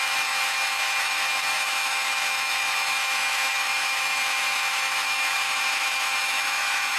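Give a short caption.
Arc welding on steel: a steady hissing crackle of the arc over an engine-driven welder running, its engine tone stepping to a new pitch a few times.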